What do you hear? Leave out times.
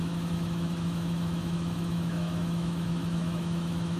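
Excavator's diesel engine running at a steady speed: a constant low drone that holds one pitch throughout.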